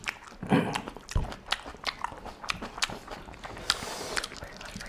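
People eating mutton and rice with their hands: chewing, lip smacks and fingers squelching food on plates, a run of small wet clicks, with a dull knock about a second in.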